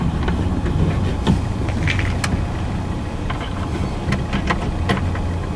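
Scattered light clicks and taps of plastic parts being handled in a 2005 Dodge Caravan's instrument cluster opening, irregularly spaced over a steady low hum.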